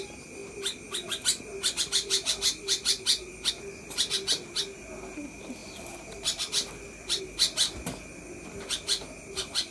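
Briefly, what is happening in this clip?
Caged sooty-headed bulbul (kutilang) singing a long, rapid chattering 'ngekek' in the fast 'konslet' style.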